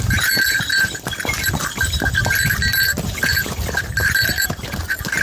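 A horse being ridden at a walk, with small bells jingling in irregular bursts over the soft knocks of its steps.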